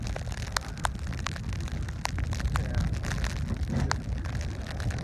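Steady low wind rumble on the microphone with water noise around the boat, broken by about a dozen sharp, irregular ticks.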